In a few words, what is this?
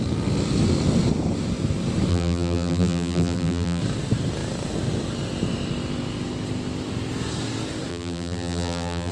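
motorcycle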